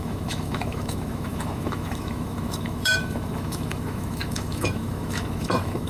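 A metal spoon clinking against ceramic plates and a glass serving dish a few times, the loudest clink about two and a half seconds in with a brief ring, over a steady low hum.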